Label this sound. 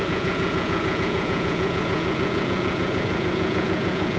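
boat engine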